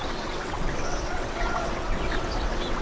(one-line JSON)
{"title": "Nagozelo do Douro, Portugal - Manha ao lado do Douro, Nagozelo", "date": "2010-08-08", "description": "Manha em Nagozelo do Douro. Mapa Sonoro do Rio Douro. Morning next to the Douro river in Nagozelo do Douro. Douro River Sound Map", "latitude": "41.20", "longitude": "-7.41", "altitude": "85", "timezone": "Europe/Lisbon"}